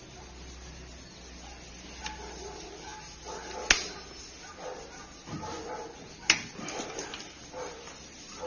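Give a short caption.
Wrench and angle gauge working the cylinder head bolts of a G4GC engine's aluminium head, turning them through a final 65-degree angle-torque step.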